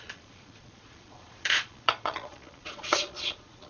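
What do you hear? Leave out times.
Light metallic clicks and small scrapes of a steel piston ring being set into a cylinder bore of an aluminium Subaru boxer engine block and pushed square for an end-gap check.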